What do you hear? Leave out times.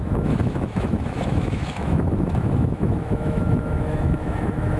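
Wind buffeting the microphone over a John Deere excavator at work tearing down a building: the machine runs with a faint steady whine, and debris crashes and crunches now and then.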